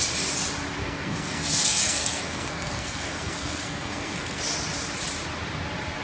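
Steady hum and rumble of running spray-dryer plant machinery, with a faint steady motor tone and a few brief hisses.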